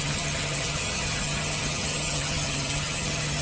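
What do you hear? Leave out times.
Truck engine of a crane truck running steadily while the crane lifts a pallet of concrete curbs, its note shifting a little now and then.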